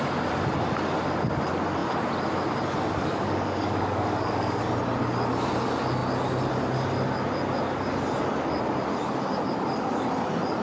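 Steady outdoor background noise with a faint low hum that swells in the middle and a faint, quick, high pulsing chirp running through it.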